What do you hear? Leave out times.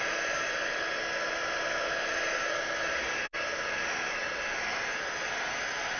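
Handheld craft heat gun blowing steadily, drying freshly applied chalk paste on a wooden piece: a constant hiss with a faint whine.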